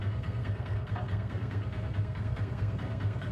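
Petrol dispenser's pump running as fuel flows into a scooter's tank: a steady mechanical hum with a fast, even pulse.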